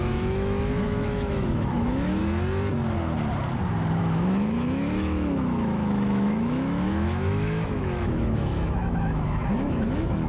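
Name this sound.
drift car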